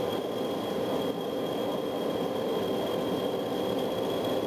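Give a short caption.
A Class 20 diesel locomotive's English Electric 8SVT engine working steadily at the head of a moving train, heard close by over the rumble of wheels on rail.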